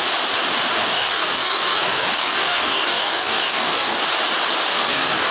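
Heavy rain pouring down onto corrugated roof sheets, a loud, steady, dense hiss with no single drops standing out.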